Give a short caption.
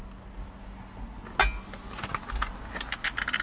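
Clinks, knocks and scrapes of a metal mess tin being handled and set down on a camp gas stove.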